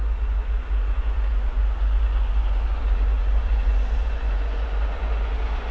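Peppercorn A1 Pacific steam locomotive 60163 Tornado approaching at speed, a rushing noise growing steadily louder over a heavy low rumble that jumps up suddenly at the very end.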